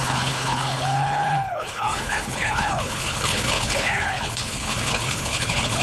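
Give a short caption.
An off-road race truck's engine running in a garage.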